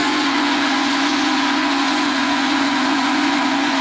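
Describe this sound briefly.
Union Pacific 844 steam locomotive's whistle blowing one long, loud blast, a steady low chord over the hiss of steam.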